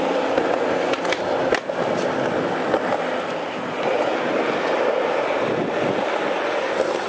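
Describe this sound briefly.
Skateboard wheels rolling on smooth concrete, a loud steady rumble.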